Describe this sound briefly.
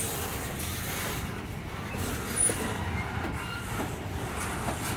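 Norfolk Southern freight gondola cars rolling past, their steel wheels running on the rails with a steady rumble.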